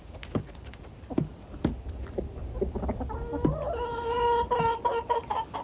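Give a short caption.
Chickens clucking.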